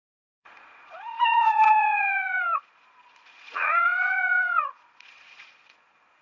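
A wolf howling: two long calls, each a held note that slides gently down in pitch and breaks off, the second lower and shorter than the first.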